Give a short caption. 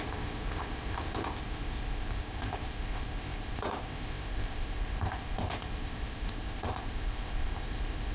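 Computer keyboard typing: sparse, uneven keystrokes, sometimes two in quick succession, with short pauses between them.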